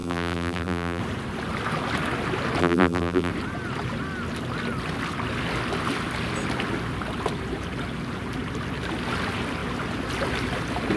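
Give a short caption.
Steady low hum of the helicopter destroyer JS Kaga's gas-turbine propulsion as she passes, under wind noise on the microphone and the wash of waves.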